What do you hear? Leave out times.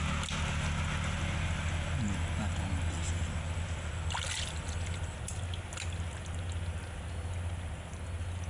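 A hand squelching and splashing in shallow muddy water, with scattered short wet clicks and splashes as it digs through the mud. A steady low hum runs underneath.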